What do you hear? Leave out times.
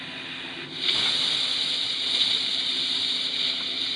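Opened CVT transmission running with its oil pan off: a steady hiss over a low hum, with transmission fluid spattering.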